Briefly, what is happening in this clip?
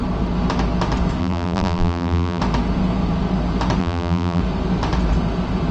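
Irregular clicking of typing on a computer keyboard, over a steady low background hum.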